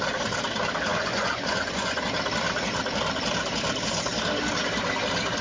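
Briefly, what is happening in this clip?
Grumman TBM Avenger's Wright R-2600 twin-row radial engine idling on the ground, running steadily with a dense, rapid crackle.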